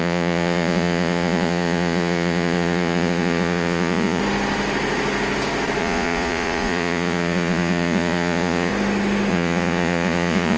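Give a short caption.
Diesel engine running steadily in a ship's engine room: a loud, constant low hum with a machinery drone over it.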